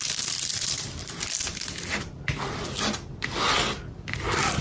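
Plastic packaging crinkling and rustling as it is handled, loudest in the first second, then in short intermittent rustles.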